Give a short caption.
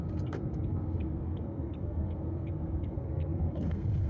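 Car running along the road, heard from inside the cabin: a steady low rumble of engine and tyre noise.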